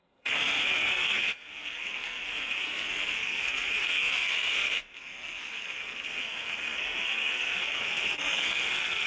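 Ultrasonic-detector recording of a good inverted bucket steam trap cycling on and off, played sped up: a hiss of condensate discharge that starts suddenly about half a second in, steps down and swells again, breaks off briefly around the middle, then swells again. The distinct on-off cycle is the sign of a healthy trap, not a blowing one.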